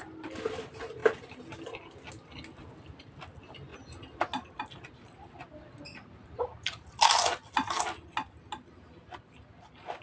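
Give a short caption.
Close-up eating sounds: a man chewing crunchy raw-vegetable karedok with rice, with small wet mouth clicks and fingers scooping through the stone mortar.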